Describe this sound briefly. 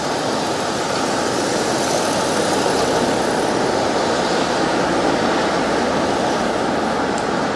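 City street traffic: a steady rush of passing cars and engines that swells and fades a little as vehicles go by.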